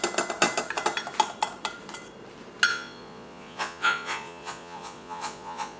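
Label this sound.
spoon and glassware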